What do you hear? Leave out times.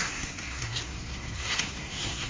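Soft rustling and scattered small clicks as a mother cat and her newborn kittens shift about on the cardboard of their box.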